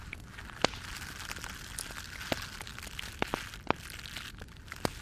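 Fire crackling: irregular sharp pops and snaps over a soft steady hiss, the loudest pop about half a second in.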